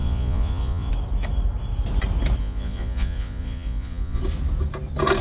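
Small clicks and taps of a hand screwdriver on the pump's plastic control box: one sharp click at the very start, a few single clicks over the next few seconds, and a quick cluster of rattling clicks near the end.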